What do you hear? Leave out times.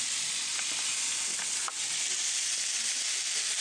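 Sliced red and green bell peppers sizzling as they fry in olive oil in a pan, a steady hiss.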